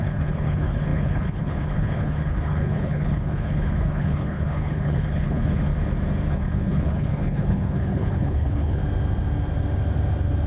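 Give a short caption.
Steady drone of an EV97 Eurostar microlight's engine and propeller in flight, heard from inside the cockpit.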